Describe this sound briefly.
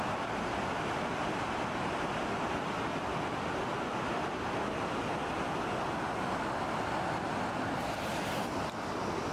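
Whitewater river rapids: fast water pouring over rocks with a loud, steady rush.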